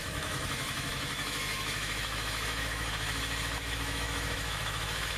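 Ford 1200 compact tractor's diesel engine running steadily as the tractor moves through snow, with a constant hiss over it.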